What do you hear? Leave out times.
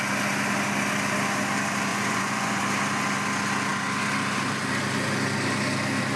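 Small gas engine of power-washing equipment running steadily at constant speed, with a hiss over it.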